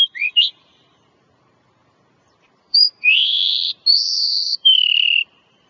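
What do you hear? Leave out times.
Oriental magpie-robin singing two whistled phrases. The first is a quick run of short notes ending in a rising one; after a pause comes a longer phrase of held whistles that rise, hold high.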